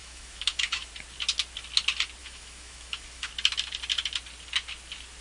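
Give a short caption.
Computer keyboard typing: irregular runs of keystrokes, over a steady low hum.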